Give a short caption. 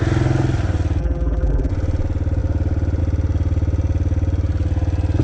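Yamaha Raptor 700R quad's single-cylinder engine running under way. Its note rises and falls in several steps as the rider works the throttle and gears.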